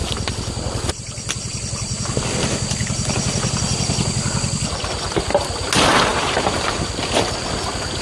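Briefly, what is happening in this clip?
Sharp, irregular knocks and taps of woodworking.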